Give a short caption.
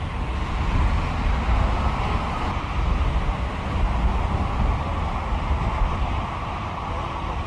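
Vehicle engines running and traffic passing on a highway, over a constant low rumble.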